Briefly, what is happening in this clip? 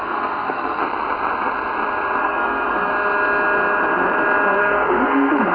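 Tecsun PL-450 portable radio tuned to about 209 kHz on longwave, playing a weak, noisy AM signal through its speaker: steady hiss with several faint steady whistle tones running through it.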